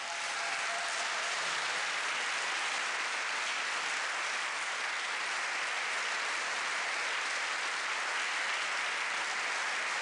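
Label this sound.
applause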